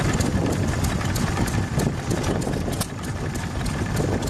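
Small vintage stationary engine running steadily, its exhaust beating at roughly four pulses a second.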